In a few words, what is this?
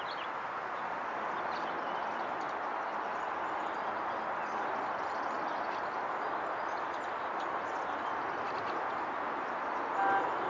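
outdoor ambience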